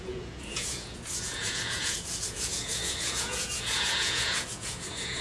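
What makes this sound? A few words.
razor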